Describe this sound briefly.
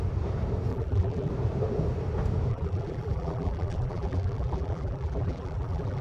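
Electric commuter train running at speed, heard from inside the carriage: a steady low rumble of wheels on rails.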